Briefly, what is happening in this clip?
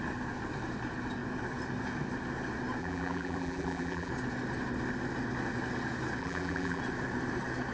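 Diesel engine of a heavy earthmoving machine running steadily, with a low hum that grows gradually louder over the stretch.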